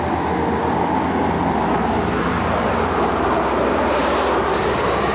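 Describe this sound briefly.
Steady rushing outdoor noise with a low rumble throughout, of the kind made by road traffic or wind, with no distinct events.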